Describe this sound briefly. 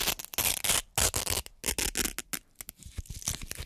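Hook-and-loop (Velcro) pads peeled apart close to the microphone, over and over.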